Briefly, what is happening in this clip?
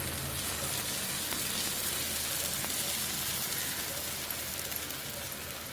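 Pesarattu (green gram dosa) batter sizzling on a hot, oiled thick tawa as a ladle spreads it out.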